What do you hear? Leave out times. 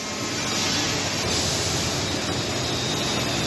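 Woodmaster five-axis CNC router's spindle, set to 13,000 rpm, cutting a curved wooden part.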